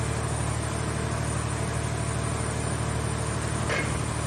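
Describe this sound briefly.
Car scrap baler's hydraulic grab crane at work, its power unit running with a steady drone.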